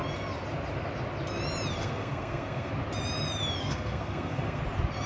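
Kitten meowing: about four thin, high-pitched, faint calls, each rising then falling in pitch. The last call carries on past the end.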